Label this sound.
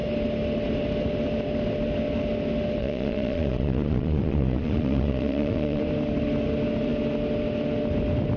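motorboat engine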